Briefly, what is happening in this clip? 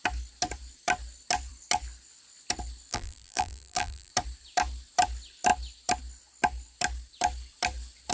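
Knife blade chopping into a bamboo pole resting on a stone.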